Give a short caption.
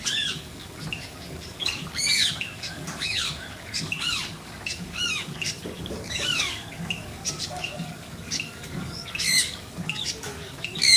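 Pet birds calling: a steady run of short chirps, with a few louder, harsher squawks scattered through.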